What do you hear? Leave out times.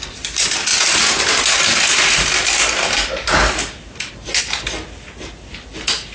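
Pastel pencil scratching on pastel mat paper in quick short strokes.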